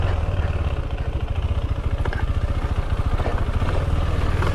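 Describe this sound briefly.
KTM 390 Adventure's single-cylinder engine running at low revs as the motorcycle picks its way slowly over rough trail.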